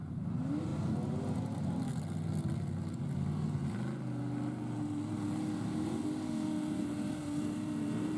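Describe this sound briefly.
Engines of lifted mud-bog trucks on tractor tires revving hard as they churn through a mud pit, the pitch rising and falling over and over.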